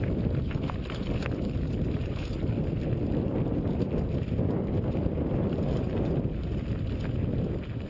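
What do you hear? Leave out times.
Mountain bike descending a rough gravel dirt track at speed: a steady low rumble of wind on the microphone over the crunch of tyres and the rattle of the bike on stones.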